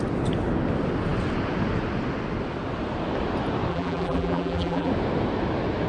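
Steady rushing noise of wind and flowing river water, with a few faint ticks.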